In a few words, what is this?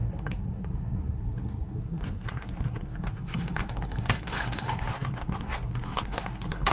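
plastic wrapper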